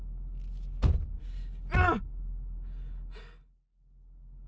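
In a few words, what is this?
man crying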